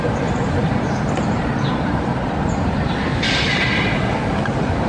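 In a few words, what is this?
ambient noise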